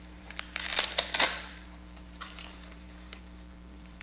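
Plastic packaging rustling with a few sharp clicks for about a second, near the start, as bagged cables and unboxed items are handled, then a couple of faint ticks. A steady low hum runs beneath.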